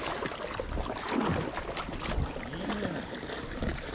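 Shallow water sloshing and splashing around a landed tarpon held in the water to revive it, with one louder surge about one and a half seconds in.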